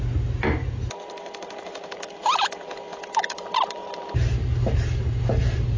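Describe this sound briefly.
Kitchen knife slicing raw fish fillets into sashimi on a wooden cutting board.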